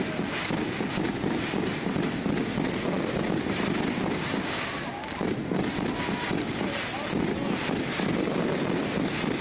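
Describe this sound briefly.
Aerial fireworks going off in a dense, continuous barrage of bangs and quick crackling pops.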